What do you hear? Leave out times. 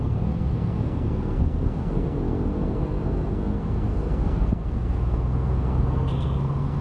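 125cc Yamaha motorcycle riding through city traffic: its small engine running steadily under a constant low rumble of wind and road noise on the action camera's microphone, with the sound of surrounding cars and motorbikes.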